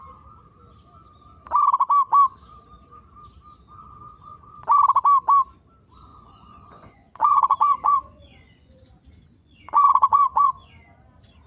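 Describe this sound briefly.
Zebra dove (perkutut) singing.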